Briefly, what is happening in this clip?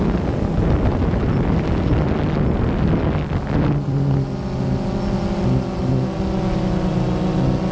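Multirotor drone's motors and propellers humming with a steady multi-tone drone.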